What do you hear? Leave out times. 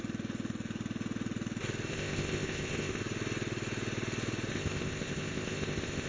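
1965 Wheel Horse 875's 8-horsepower engine running steadily while its Sundstrand hydrostatic transmission is tested after a linkage repair.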